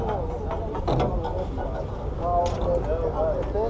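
Clicks and knocks of a fishing reel and tackle as a fish is reeled up to the boat, over a steady low rumble, with indistinct voices of people nearby partway through.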